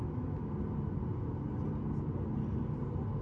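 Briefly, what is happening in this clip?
Cabin noise inside a Boeing 737-9 MAX at takeoff: its CFM LEAP-1B engines run at high thrust as a loud, steady rumble.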